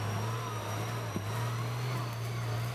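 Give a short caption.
Cummins diesel engine in a lifted Ford mud truck running steadily under load as the truck pulls through a mud bog.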